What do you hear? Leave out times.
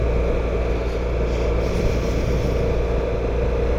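Motorcycle engine running steadily at low speed, heard from the rider's seat as a constant low rumble with a faint steady whine above it.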